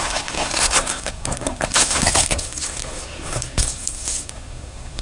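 Packaging rustling and crinkling as items are handled and pulled from a box, with a couple of sharp ticks about three and a half to four seconds in before it quiets down.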